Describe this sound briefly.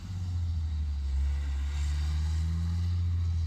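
Heavy diesel tipper truck towing a dog trailer, pulling away from a roundabout.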